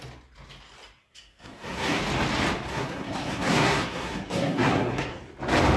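Rummaging in a woven plastic sack: rustling and handling noises for several seconds, with a louder bump about five seconds in.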